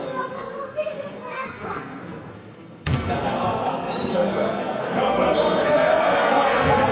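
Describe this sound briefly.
A basketball bounced on a hardwood court in a large, echoing sports hall, among players' voices.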